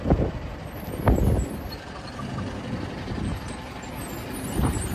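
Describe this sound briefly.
Truck running downhill on a ghat road, heard from inside the cab: engine drone and road noise.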